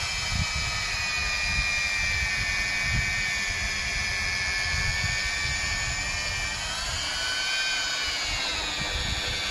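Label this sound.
rotary polisher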